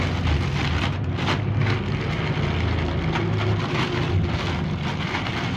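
Thin plastic ice bag crinkling and rustling as it is picked up and squeezed by hand, with crushed egg noodles wetted with hot water inside. A steady low hum runs underneath.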